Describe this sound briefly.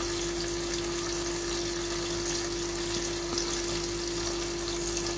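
Tomato sizzling gently in a pan over low heat, a steady crackling hiss, over a steady low hum.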